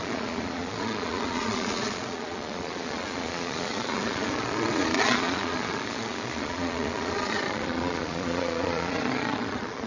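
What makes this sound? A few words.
race car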